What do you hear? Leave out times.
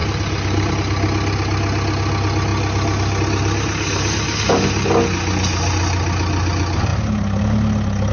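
Engine idling with a steady low hum.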